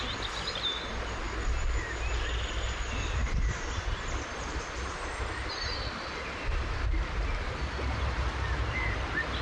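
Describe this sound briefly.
Several woodland songbirds singing at once in spring, an overlapping mix of high chirps, whistled phrases and trills.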